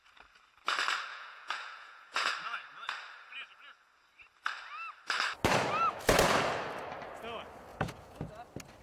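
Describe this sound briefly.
Assault rifles firing blank rounds, mixed with louder bangs, in irregular single reports, each with a long echo.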